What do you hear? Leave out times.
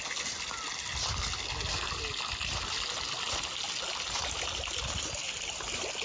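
Garden fountain water trickling and splashing, with low rumbles on the microphone.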